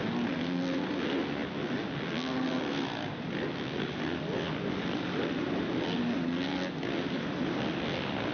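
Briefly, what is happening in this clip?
Four-stroke motocross bike engines revving hard and dropping off again and again, the pitch climbing and falling as the throttle opens and shuts over the jumps.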